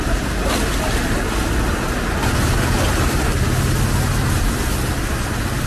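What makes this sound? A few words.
ambient noise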